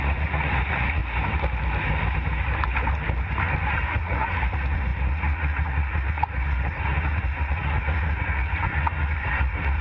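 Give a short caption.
Heavy wind buffeting on a boat-mounted camera's microphone aboard a MACH2 Moth foiling dinghy sailing fast downwind, with a steady hiss of rushing water and spray underneath.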